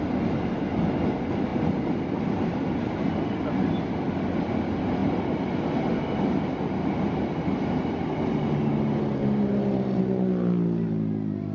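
Train of fuel tank wagons rolling along the rails, a steady rumble and clatter of wheels on track. From about two-thirds of the way in, a droning engine note slides down in pitch.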